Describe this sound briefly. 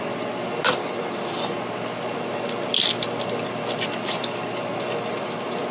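Snow crab leg shells being cracked and snapped apart by hand: irregular sharp cracks and clicks, with four louder snaps spread through and softer clicks between.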